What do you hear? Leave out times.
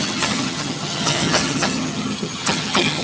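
Passenger train coaches passing at close range.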